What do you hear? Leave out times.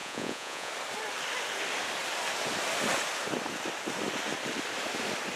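Small waves washing onto a shingle beach, with wind buffeting the microphone.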